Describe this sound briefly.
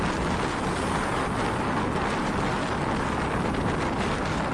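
Strong wind buffeting the microphone over rough open sea: a loud, steady rushing noise with no distinct events.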